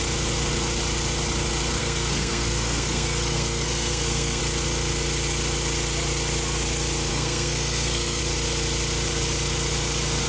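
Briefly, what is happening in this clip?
Pressure washer's 459 cc SUA 460 engine running steadily.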